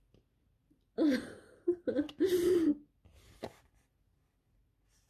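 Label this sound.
laughter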